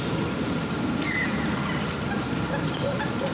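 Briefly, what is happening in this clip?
Steady low rushing background with scattered faint, short bird calls.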